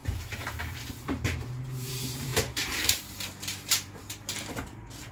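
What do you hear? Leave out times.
Scattered knocks and clicks of thin wooden strips and a tape measure being handled on a workbench.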